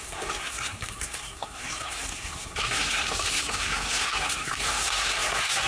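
Shallow water splashing and trickling as hands and legs move through a flooded rice field: irregular small splashes, sparse at first and busier from about two and a half seconds in.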